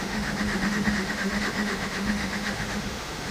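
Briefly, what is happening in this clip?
Serrated flaked-stone knife sawing into wet log wood: a steady scraping of quick, repeated strokes.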